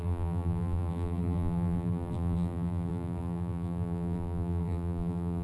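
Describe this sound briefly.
Toyota Corolla T-Sport Compressor's supercharged engine and tyre noise from inside the cabin while cruising on a highway.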